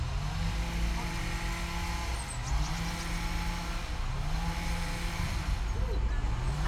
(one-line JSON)
{"title": "all the mornings of the ... - aug 6 2013 tuesday 07:06", "date": "2013-08-06 07:06:00", "latitude": "46.56", "longitude": "15.65", "altitude": "285", "timezone": "Europe/Ljubljana"}